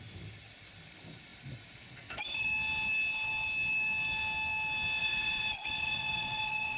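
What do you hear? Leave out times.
Narrow-gauge steam locomotive hissing steam, with a few scattered chuffs and knocks.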